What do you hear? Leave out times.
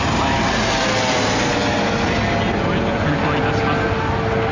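Fire department helicopters flying low past the listener: a steady rotor and engine rumble.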